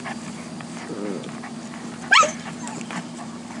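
Eight-week-old puppy giving one short, loud yelp that sweeps up in pitch a little over two seconds in, the cry of a pup nipped too hard while play-fighting with a littermate. A faint low growl comes about a second in.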